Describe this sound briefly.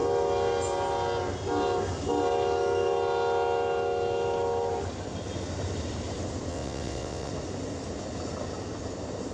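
Amtrak passenger locomotive's multi-note horn sounding in several blasts with short breaks.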